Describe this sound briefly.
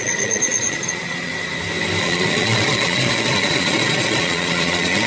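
Metal lathe running.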